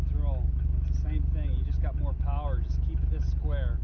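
A man talking over a loud, steady low rumble.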